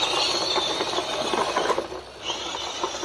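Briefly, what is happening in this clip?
Whirring of a toy RC stunt car's small electric motors and plastic gearboxes, working under the load of towing a toy dump truck. The whirr stops and starts again several times.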